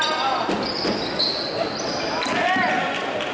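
Live basketball game on a hardwood gym floor: a ball bouncing and sneakers squeaking in short, high chirps as players cut and stop, with voices calling out in the gym.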